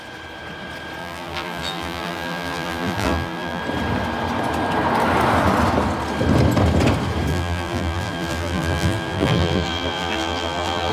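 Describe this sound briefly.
Scania P320 refuse truck collecting bins.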